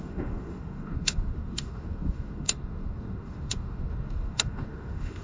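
A steady low rumble with four sharp clicks about a second apart.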